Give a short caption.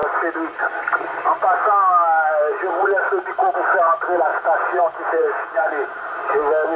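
Voices of distant CB stations coming through a Yaesu FT-450 transceiver's speaker on upper sideband, narrow and thin-sounding, over band noise. They talk almost without a break.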